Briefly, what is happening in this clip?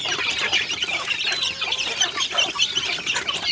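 A brood of young chicks peeping continuously in a dense high chatter.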